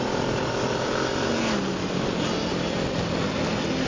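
Honda CBR600 sport-bike engine running at road speed, with wind rushing over the camera. The engine's pitch drops slightly about halfway through.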